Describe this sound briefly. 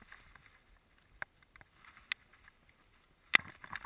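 Handling noise as a channel catfish is worked in a landing net and lifted out by hand: scattered clicks and knocks with several louder bursts of rustling and rubbing.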